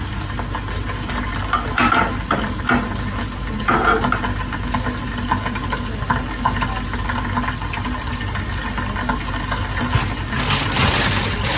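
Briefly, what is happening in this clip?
Small sausages cooking in a little oil and water in a frying pan under a glass lid, giving a steady low sizzle and simmer. Scattered sharp clicks and knocks of kitchen handling stand out over it.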